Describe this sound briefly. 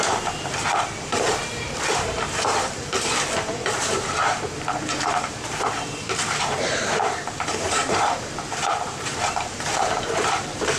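Wooden spatula stirring puffed lotus seeds (makhana) in a coated pan, tossing them through brown-sugar syrup.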